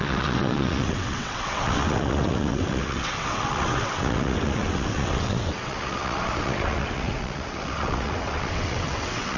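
Tropical cyclone winds gusting hard and buffeting the microphone, loud surges with short lulls every couple of seconds.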